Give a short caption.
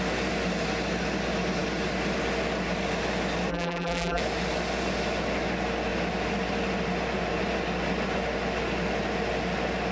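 Train running with a steady rumble and a constant tone.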